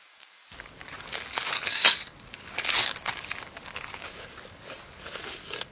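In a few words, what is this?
plastic bag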